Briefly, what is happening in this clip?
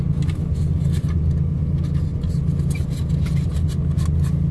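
Hands working the horn contact parts in a steering wheel hub: scattered small clicks and scrapes of plastic and metal.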